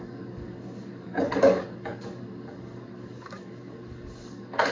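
Two bursts of kitchen clatter, about a second in and again about four and a half seconds in, as things are put into the sink, over a steady low hum.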